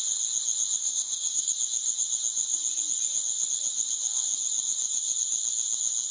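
Dense chorus of many caged singing insects in small woven bamboo ball cages. Their shrill songs run together into one loud, continuous, high-pitched buzz with a fast pulse.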